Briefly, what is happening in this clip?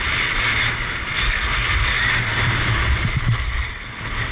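Wind buffeting the GoPro's microphone and the hiss of edges scraping over packed snow during a downhill run.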